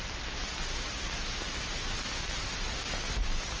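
Steady hiss and low rumble of an old optical film soundtrack, with a couple of brief low bumps. No other sound is heard.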